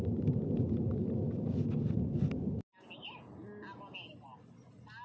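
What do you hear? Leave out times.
Loud, steady low rumble of a passenger train running, heard from inside the coach at the window.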